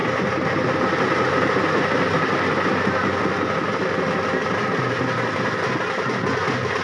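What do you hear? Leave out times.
Tasha drum played close by in a fast, continuous roll, with a large double-headed bass drum beating along; the drumming is loud and runs without a break.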